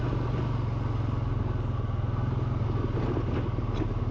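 ATV engine running steadily at a constant speed as the quad rides over a gravel trail, with light clattering from the stones and the loaded rack.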